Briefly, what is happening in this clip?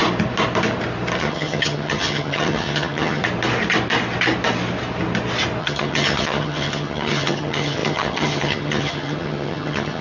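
Two metal spatulas chopping and scraping a cream base on the frozen metal plate of a rolled-ice-cream machine.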